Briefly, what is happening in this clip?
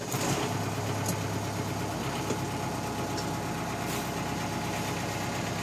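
MTZ-82.1 Belarus tractor's four-cylinder diesel, already slightly warm, started on the key.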